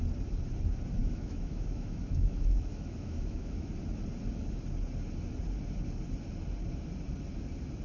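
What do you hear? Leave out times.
A car being driven: a steady low rumble of engine and road noise, with a few brief louder bumps along the way.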